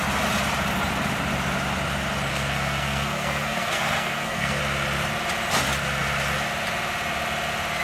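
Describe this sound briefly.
Heavy diesel engine of earthmoving machinery running steadily.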